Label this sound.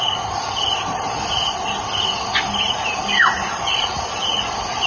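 bird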